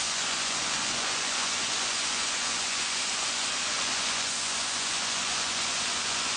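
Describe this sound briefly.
Steady, loud hiss of air being drawn through a vacuum tube lifter as its suction pads hold and lift a heavy timber beam, with a faint low hum underneath.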